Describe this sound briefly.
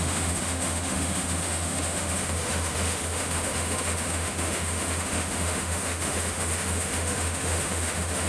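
Yanmar AW70V combine harvester running steadily while it harvests: its diesel engine and threshing machinery make a loud, even mechanical drone with a fast low throb.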